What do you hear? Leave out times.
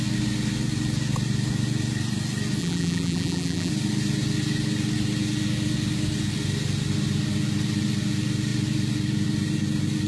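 Westwood T1200 ride-on lawn tractor's engine running steadily while mowing wet grass, growing gradually louder as the tractor comes closer.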